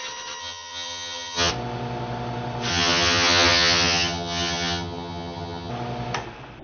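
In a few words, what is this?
drill press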